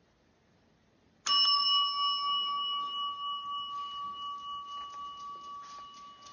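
A chrome desk service bell is struck once about one and a half seconds in, giving a bright ding that rings on and slowly fades over about five seconds.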